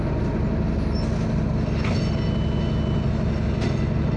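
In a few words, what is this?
bus engine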